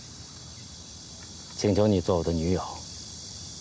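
Steady, high insect chirring throughout, with a person's voice giving a short utterance about two seconds in that lasts about a second.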